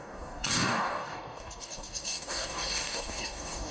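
A single shot from a side-by-side 12-gauge shotgun about a second in, its report dying away over about a second.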